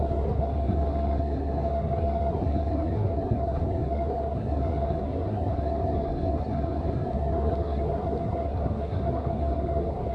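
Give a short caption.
Wooden abra water taxi's inboard diesel engine running steadily under way, a low drone with a constant whine above it and the rush of water along the hull.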